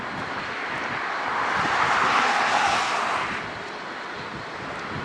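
Road traffic noise swelling as a vehicle goes by, loudest about two to three seconds in, then easing back to a steady background rush.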